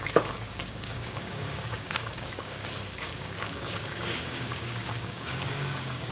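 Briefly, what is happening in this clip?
Chicken adobo with potatoes simmering and sizzling in its sauce in a metal pan while a spatula stirs it, with a few sharp knocks of the spatula against the pan.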